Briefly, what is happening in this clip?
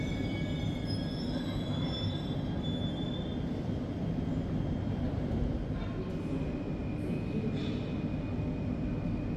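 Bucharest Metro train, a Bombardier Movia set, pulling into the station and braking to a stop.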